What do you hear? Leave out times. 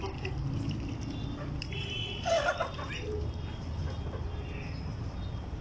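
A mixed flock of chickens and ducks making short, high chirping calls here and there.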